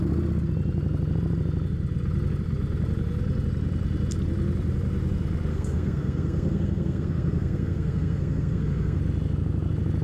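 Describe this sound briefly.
Harley-Davidson Street Rod's 750 cc V-twin running on the move.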